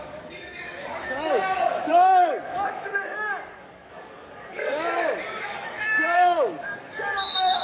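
Coaches and spectators shouting in a gym, loud drawn-out calls in two spells with a lull in between, and a short high whistle near the end.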